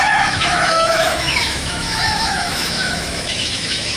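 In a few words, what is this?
rooster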